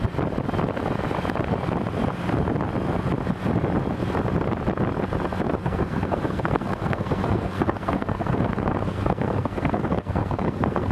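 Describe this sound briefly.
Motorcycle taxi (motocarro) engine running steadily as it drives along a paved street, with road noise and wind buffeting the microphone in the open passenger cab.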